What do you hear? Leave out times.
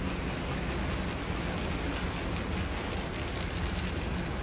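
HO scale model passenger train running past at close range: a steady rumble of metal wheels rolling on the rails, with a low hum from the locomotive motors.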